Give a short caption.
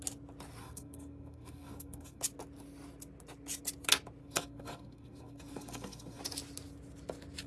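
Snap-off utility knife blade cutting through a stack of sticky-note paper along a steel ruler: a long run of short, scratchy cutting strokes and clicks, over a faint steady hum. Played back at double speed.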